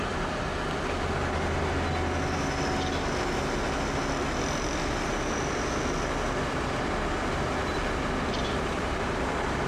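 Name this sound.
engine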